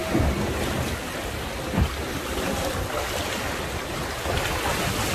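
Rushing, splashing water of river rapids around a passenger boat, with wind buffeting the microphone; a short knock about one and a half seconds in.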